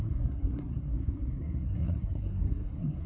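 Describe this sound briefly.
Passenger train running noise heard from inside the carriage: a steady low rumble with a faint hum.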